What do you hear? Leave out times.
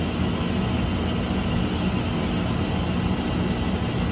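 Steady loud hum of running electric-motor-driven centrifugal pumps, with steady tones over it. A single click.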